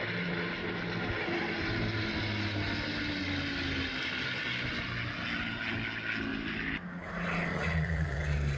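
Warbird piston engines droning as two P-51 Mustangs fly past in formation, a propeller-plane drone with its pitch sinking slowly. About three-quarters of the way through, the sound cuts abruptly to a louder single P-40 Warhawk engine, its pitch falling as it passes.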